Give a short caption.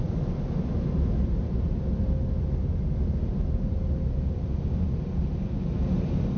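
Automatic car wash machinery, its water spray and drying blowers, heard from inside the car.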